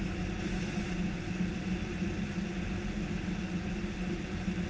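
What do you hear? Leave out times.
Steady cockpit noise of an Airbus A319 on approach: a constant rush of airflow over a low, even hum.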